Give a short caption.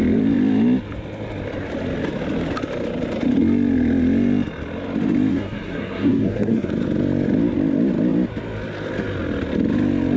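2018 KTM 300 XC's 300 cc two-stroke single-cylinder engine, breathing through an FMF Turbine Core 2.1 silencer, revving up and falling back again and again as the throttle is opened and shut on a trail.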